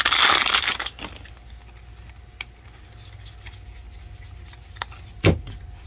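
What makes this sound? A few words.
card wrapper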